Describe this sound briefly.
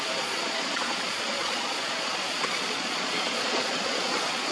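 Steady rushing background noise.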